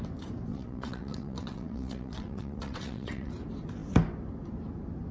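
Tarot cards being shuffled by hand: a run of soft, quick card flicks and slides. There is one sharper tap a little under four seconds in, and the sound goes quieter after it.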